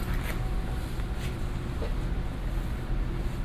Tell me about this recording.
Train traveling through, in the station platform